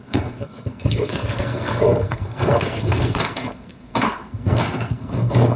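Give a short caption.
Wires and plastic connectors of a Subaru engine wiring harness rustling and clicking as they are handled and pulled apart, in irregular bursts with sharp clicks.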